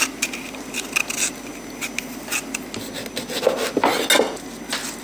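Vegetable peeler scraping in short strokes over a raw quince, then a knife cutting through a lemon and knocking about four times on a wooden cutting board near the end.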